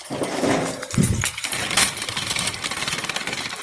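Shopping cart rattling as it is pushed along the store floor: a dense, uneven run of small metallic clicks and knocks, with a dull thump about a second in.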